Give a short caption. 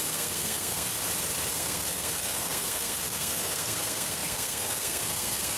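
Scrap-metal shredding plant running: a loud, steady hiss with no separate bangs or clanks.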